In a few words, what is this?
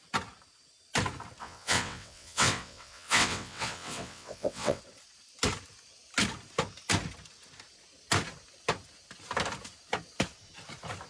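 knocking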